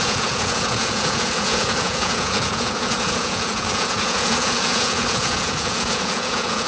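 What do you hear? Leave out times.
A 3 ft gauge steam locomotive heard from its cab as it runs along the line: a steady, unbroken mix of engine and rail running noise.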